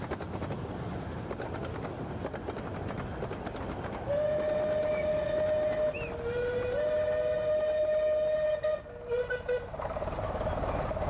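Model trains running past with a steady ticking rattle of wheels on the track. About four seconds in a steam locomotive whistle sounds, two tones for about five seconds, ending in a few short toots.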